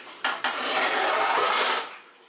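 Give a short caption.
Cast iron skillet and oven: two sharp ringing metal clinks.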